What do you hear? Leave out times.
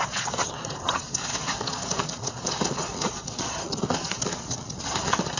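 Hands squeezing and kneading wet red sand slurry in a plastic tub: irregular squelching and sloshing of water with gritty crackles and small clicks.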